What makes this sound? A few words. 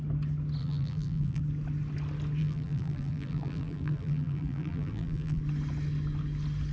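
trolling motor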